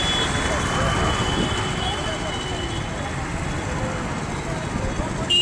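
Street traffic: a steady low rumble of motorbikes and auto-rickshaws running and passing on the road, with a brief high tone just before the end.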